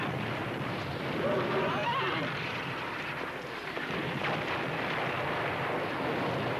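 Chaotic din of a panicked crowd and horses: shouting voices and neighing over a continuous rumbling noise, with a few wavering cries standing out about one and a half seconds in.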